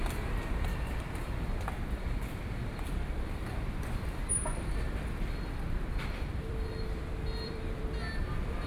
Yitong St., Zhongshan Dist. - In the Street
Walking on the road, Environmental sounds, Construction noise, Motorcycle sound, Traffic Sound, Binaural recordings, Zoom H4n+ Soundman OKM II
6 February 2014, 17:24